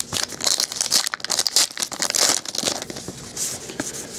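Stack of football trading cards being flipped through by hand: quick card slaps and slides with crinkling, busiest over the first three seconds and then sparser.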